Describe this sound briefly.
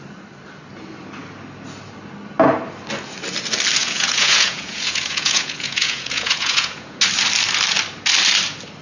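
A sheet of baking paper crinkling and rustling in irregular bursts as it is spread out and folded around a ball of pie dough.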